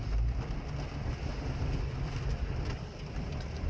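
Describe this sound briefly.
Jeep engine running, heard from inside the cabin as it drives through mud, with rain pattering on the windshield.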